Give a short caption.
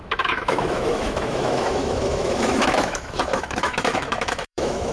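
Skateboard wheels rolling over rough asphalt, with sharp clacks of the tail popping and the deck hitting the ground as flatground tricks are tried.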